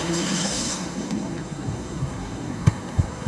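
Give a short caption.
Distant fireworks shells bursting.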